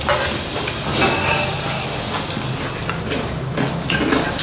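Eating by hand from metal plates: scattered soft clicks and smacks of chewing, with fingers mixing rice on the plates, a handful of irregular sharp ticks through the stretch.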